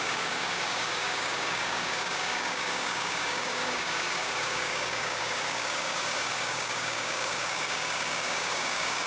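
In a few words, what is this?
tractor engine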